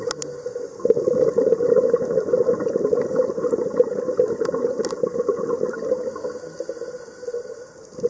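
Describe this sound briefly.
Scuba diver's regulator breathing heard underwater.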